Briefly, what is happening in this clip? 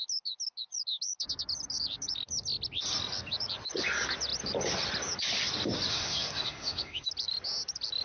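Small birds chirping rapidly and continuously in high-pitched twitters.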